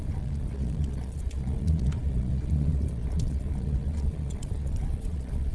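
Thunderstorm ambience: a steady downpour of rain under a low, continuous rumble of thunder, with a few sharp crackles scattered through.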